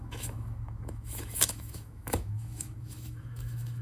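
A trading card being slid into a soft plastic penny sleeve and handled: quiet rustling of card and plastic with a few light ticks.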